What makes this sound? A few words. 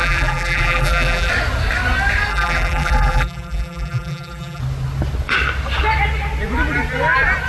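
cricket bat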